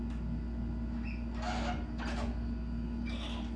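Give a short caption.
Steady low background hum.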